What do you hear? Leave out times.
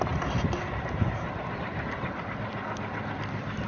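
Passenger train running past at a distance, a steady low rumble of the coaches on the track.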